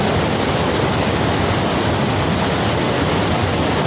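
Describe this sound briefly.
Rocky mountain river rushing over boulders in white-water rapids: a steady, loud rush of water.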